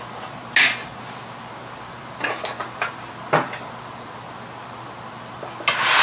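Sharp clicks of hands working the test bench, the loudest about a second in and a few smaller ones around three seconds in. Near the end a click as the power comes on, then the GeForce GTX 770's cooling fan spins up to a loud, steady rush, running really fast even though the card gives no picture.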